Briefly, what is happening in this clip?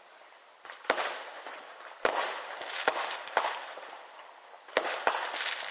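Fireworks display.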